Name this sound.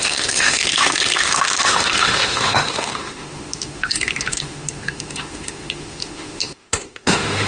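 pouring water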